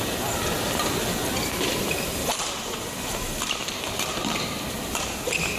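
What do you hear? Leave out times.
A long badminton rally.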